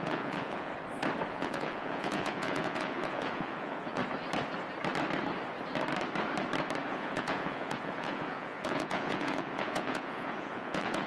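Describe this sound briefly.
Aerial fireworks display.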